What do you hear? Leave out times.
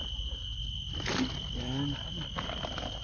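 A steady high-pitched insect drone runs throughout.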